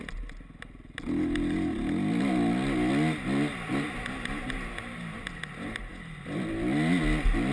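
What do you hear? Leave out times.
Honda CRF single-cylinder four-stroke motocross bike ridden hard on dirt. It opens up in about four bursts of acceleration, the engine note rising and stepping through the gears, with quieter off-throttle stretches between.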